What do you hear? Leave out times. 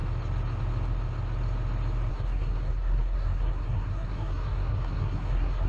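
John Deere 2940 tractor's diesel engine running steadily at idle, a low even hum heard from inside the cab.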